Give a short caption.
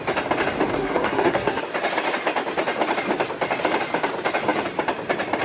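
Passenger coaches of an express train passing close by at speed: a steady loud rush of wheels on rail with rapid clickety-clack as the wheels cross the rail joints.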